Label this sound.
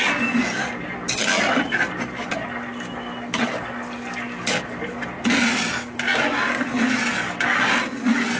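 spoon stirring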